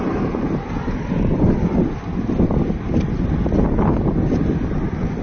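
Wind buffeting the microphone of a phone held by a rider on a moving bicycle: a steady, uneven rush of noise, heaviest in the low range.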